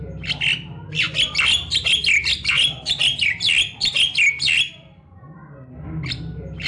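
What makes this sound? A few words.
myna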